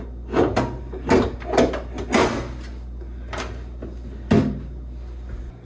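Metal bread pan being set and locked into a Cuisinart bread machine and the machine's lid shut: a string of knocks and clicks, the sharpest about two seconds in and another near the end.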